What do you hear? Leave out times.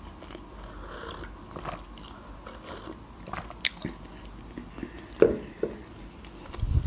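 Close-miked mouth sounds of chewing and swallowing food: soft wet clicks and ticks, with a couple of sharper clicks and a low thump later on.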